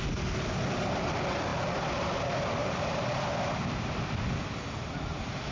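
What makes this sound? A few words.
jet engine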